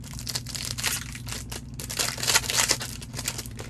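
Foil wrapper of a 2020 Bowman Chrome baseball card pack crinkling and tearing as gloved hands open it. It is a dense run of crackling, loudest in the second half.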